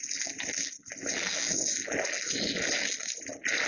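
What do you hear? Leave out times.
Stick-welding arc of a fast-freeze cellulose electrode running an open root pass on beveled steel plate: a steady crackling, whooshing arc broken by several short gaps as the rod is whipped out of the puddle and back in. The whooshing is the sound of the arc burning through the root and scooping out the back of the plate.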